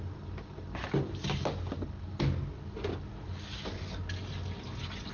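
Plastic tub and plastic jug clattering and knocking as pollen is tipped and scraped from the tub into the jug, with a few short knocks, the loudest about two seconds in.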